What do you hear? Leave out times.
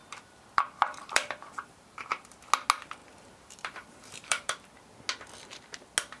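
Metal hand wrench clicking and clinking against the bolts and aluminium castings of a Honda K20 engine as bolts are loosened: a dozen or so sharp, irregularly spaced clicks, some ringing briefly.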